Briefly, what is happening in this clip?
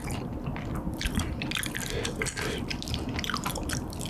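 Close-miked eating sounds: chewing chewy tteokbokki rice cakes in sauce and cheese kimbap, a steady run of small wet smacks and clicks.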